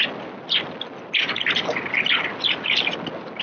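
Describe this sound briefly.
Small birds chirping busily: many short, quick calls one after another.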